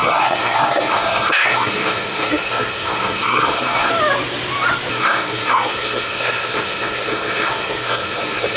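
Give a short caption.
A litter of two-week-old White Shepherd puppies whimpering and yipping together, with many short cries rising and falling in pitch and overlapping.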